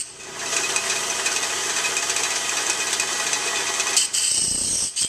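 Electric disc sander grinding a metal kerosene-lamp wick dome against its abrasive disc: a steady rasping hiss over the motor's hum, as metal is ground away and sparks fly. The grinding drops briefly just after the start and breaks off a few times near the end.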